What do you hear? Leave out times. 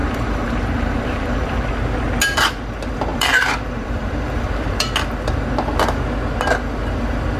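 A metal utensil scraping and clinking against a stainless steel pan while chicken in tomato sauce is stirred. There are a few isolated knocks.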